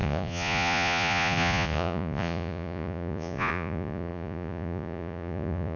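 Grawostar CNC Master vertical machining centre moving its spindle up to the tool-change position. A sharp clack comes first, then a hiss of about a second and a half, another click, and a steady machine hum.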